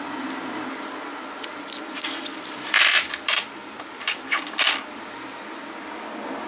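Small metal pendant, chain and charm clinking and clacking as they are set down on a wooden desk: a string of sharp knocks, the loudest about two and a half seconds in and the last near five seconds.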